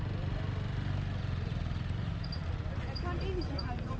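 Outdoor street ambience: a steady low rumble with the talk of passers-by, one voice a little clearer near the end.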